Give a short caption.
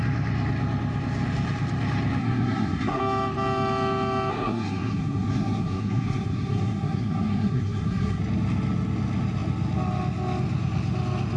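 WDG-6G (GE ES58ACmi) diesel-electric freight locomotive passing under load, its turbocharged 16-cylinder four-stroke engine giving a steady low drone.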